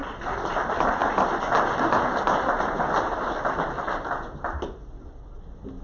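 Audience applauding, a dense patter of clapping that dies away about four and a half seconds in.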